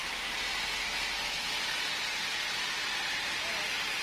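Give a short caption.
Band sawmill on a rail carriage running and sawing through a large hardwood log: a steady, even hiss and whine of the blade in the wood, with the machine's motor running underneath.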